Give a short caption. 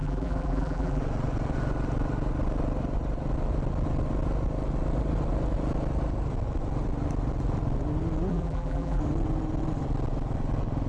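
Motorcycle engine running steadily while riding along, with road noise.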